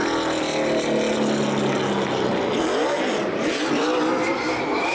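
NASCAR stock car's V8 engine revving up and down as it spins its rear tyres in a victory burnout, with a high tyre squeal setting in near the end.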